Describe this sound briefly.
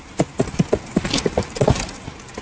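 Typing on a computer keyboard: an irregular run of about a dozen faint key clicks.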